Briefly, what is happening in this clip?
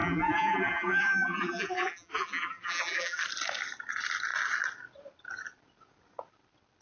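Plastic toy trucks dragged on a string over loose gravel: small stones crunching and rattling under the plastic wheels in short, irregular scrapes.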